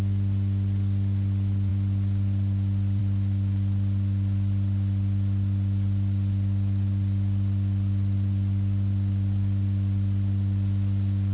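Loud, steady electrical hum: one low buzzing tone with evenly spaced overtones above it, holding constant without any change.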